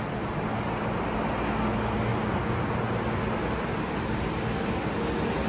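Steady city traffic noise, a low rumble that swells slightly toward the end.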